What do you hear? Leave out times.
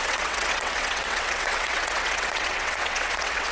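Audience applauding steadily, a crowd of people clapping at once.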